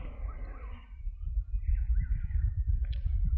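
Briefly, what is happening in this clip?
Several birds chirping and singing outdoors, with quick rising whistled notes now and then, over a low, gusting rumble of wind on the microphone.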